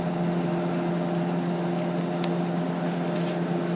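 A steady low machine hum, as of a fan or motor running in the room. A faint light tick comes about halfway through and another near the end.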